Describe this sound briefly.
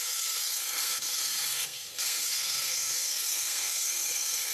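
Plasma cutter's arc hissing steadily as it cuts the silent block out of a steel suspension arm.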